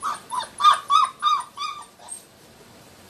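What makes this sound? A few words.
puppy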